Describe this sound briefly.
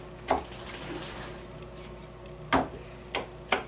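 Pine bee-frame parts knocking and clicking against each other and the bench as side bars are handled and fitted onto top bars: about seven sharp, uneven wooden taps over a faint steady hum.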